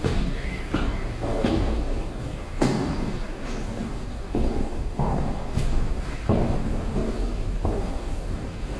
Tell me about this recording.
Grosses Treppenhaus in hohem Industriehinterhofgebäude, diverse Schritte, soundmap nrw: social ambiences, topographic field recordings